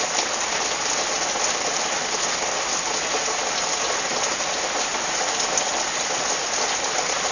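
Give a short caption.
Steady rain falling on the leaves of garden trees and shrubs: an even, unbroken hiss of countless drops.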